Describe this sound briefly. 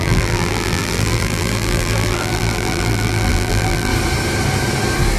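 Power unit of an MP hydraulic lift running: a steady whooshing hum from the oil tank's pump and valve block.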